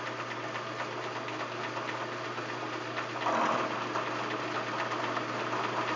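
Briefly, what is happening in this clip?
Milling machine spindle running steadily with an end mill fitted, setting up to face off a brazed cast-iron hub.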